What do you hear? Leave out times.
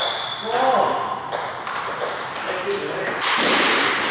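A table tennis rally: the ball clicks rapidly back and forth between bats and table, with short breaks between points.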